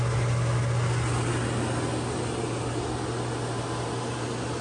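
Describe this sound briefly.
OceanAire 20AC2412 two-ton portable spot cooler running.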